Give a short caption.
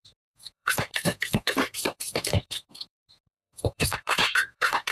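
Tarot deck being shuffled by hand.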